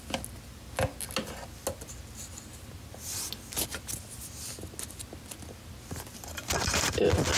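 Handling noise of plastic toy figures being moved about on a paper play set: scattered light taps and clicks, then a louder burst of rustling and knocking near the end.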